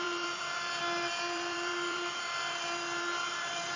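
Wolf Combo Tool Plus, a 260-watt corded oscillating multi-tool, running with its blade raking out the grout between ceramic wall tiles: a steady buzzing whine over a scraping hiss.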